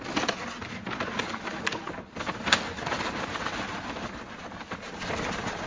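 Paper bag crinkling and rustling as it is handled, opened and tipped out into a plastic water jug, a dense run of small crackles with one sharper crack a little under three seconds in.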